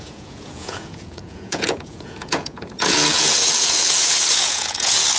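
Milwaukee cordless electric ratchet spinning out a 10 mm grille screw: a few light clicks, then the motor runs fast and steady with a whine for about two seconds from about two and a half seconds in, and gives a short second burst near the end.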